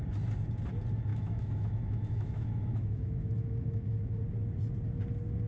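Cabin noise inside an Airbus A330-300 descending on approach: a steady low rumble of engines and airflow. A faint steady whine sits over it and drops to a lower pitch about two and a half seconds in, with a few light cabin rattles.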